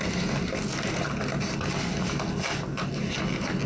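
Scattered light clicks and soft rustling as small packaged cosmetic items are shifted around by hand inside an advent calendar compartment.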